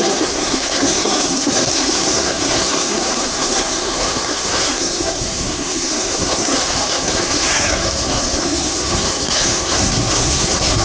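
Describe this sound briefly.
Wind rushing over the microphone of a camera carried at speed down a groomed ski run, with edges sliding and scraping on the packed snow.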